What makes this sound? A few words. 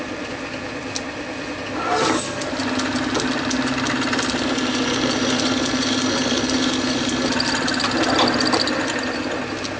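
lathe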